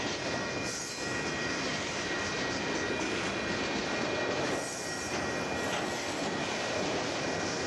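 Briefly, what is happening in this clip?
Freight cars of a Union Pacific manifest train rolling past close by.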